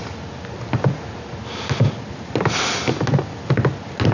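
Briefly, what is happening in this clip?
Footsteps of hard-soled boots on a wooden floor, a long run of short sharp clicks.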